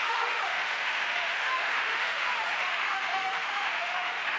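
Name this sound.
applause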